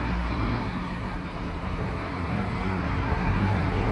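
Diesel double-decker bus engine running as the bus drives up and turns close by, with tyre and road noise; it grows louder over the last couple of seconds as the bus nears.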